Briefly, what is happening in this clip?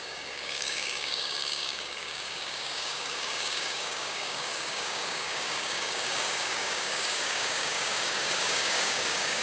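Steady rush of surf and wind over rough open water.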